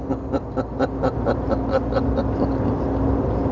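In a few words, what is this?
laughter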